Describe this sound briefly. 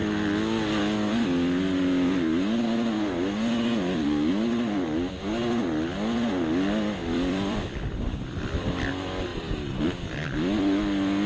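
Motocross bike engine heard from on board, revving up and down continuously as the rider works the throttle and gears around the track.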